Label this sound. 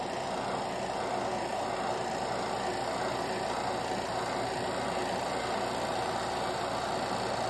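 blowtorch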